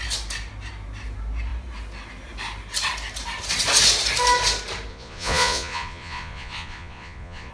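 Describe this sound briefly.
Two pugs panting and breathing noisily in irregular bursts while they scuffle and one mounts the other.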